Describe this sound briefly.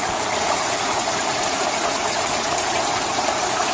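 Steady rain falling on a wet shingle roof, with water running over the shingles.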